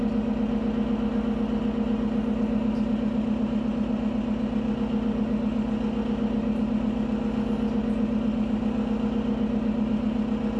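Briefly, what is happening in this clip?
Steady machine hum with a fast, even flutter.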